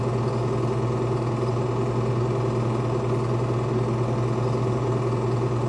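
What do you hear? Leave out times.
Film projector running steadily: a constant mechanical whir and fine rapid clatter of the motor and film transport, with a steady hum underneath.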